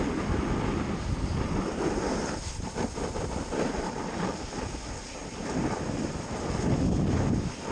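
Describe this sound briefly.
A snowboard sliding and scraping over groomed, packed snow, with wind rushing over the camera's microphone.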